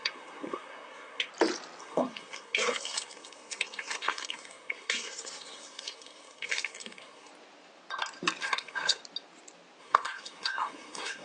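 Spaghetti being tossed through a thick avocado sauce with tongs in a stainless steel bowl: wet, sticky squelches of the noodles with many short clicks. In the second half the tongs clink against the bowl, with a brief metallic ring.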